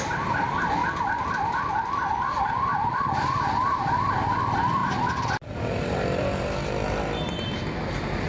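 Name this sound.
siren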